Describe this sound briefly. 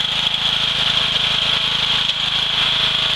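Bolens riding lawn tractor engine running steadily.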